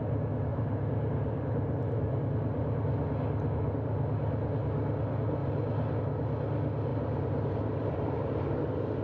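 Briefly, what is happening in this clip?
Two GE C44-9W diesel locomotives hauling a double-stack container train, their engines running with a steady low drone as they draw closer and pass.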